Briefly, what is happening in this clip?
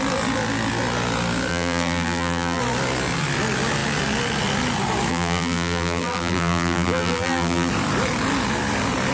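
Trail motorcycles racing on a dirt track, engines running continuously as the bikes ride around the circuit, with people's voices mixed in.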